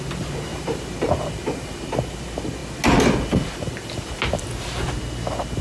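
A door knocking shut once about halfway through, with a short ring after it, among a few lighter knocks and clicks from moving around.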